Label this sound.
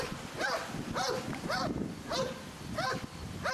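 dog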